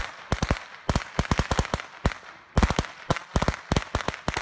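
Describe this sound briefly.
A long string of firecrackers, a 500-cracker string, going off on the ground.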